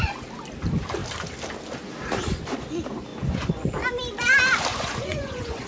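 Water splashing in the shallow splash pool of an inflatable water slide as a small child slides down into it, with several splashes and the biggest burst about four and a half seconds in. A child's voice rises over it at the start and again around the big splash.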